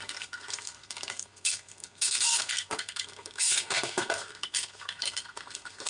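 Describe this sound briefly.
Plastic and metal casing of an inverter welder being handled and fitted back together: a steady run of clicks, knocks and light rattles.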